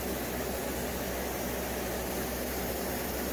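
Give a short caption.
Iwata Eclipse airbrush with a .5 mm needle setup hissing steadily as it sprays.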